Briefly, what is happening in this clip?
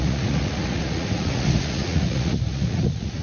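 Heavy ocean surf breaking on a rocky shore: a continuous, deep rumble of crashing waves and white water, with wind buffeting the microphone.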